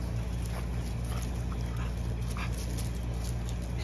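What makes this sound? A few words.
dog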